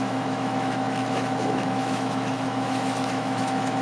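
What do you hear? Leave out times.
Steady background hum made of several steady tones, with faint soft rubbing and light ticks as a microfiber cloth wipes a smartphone's screen and edges.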